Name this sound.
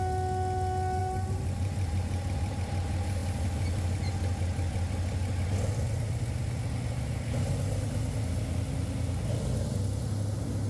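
diesel locomotive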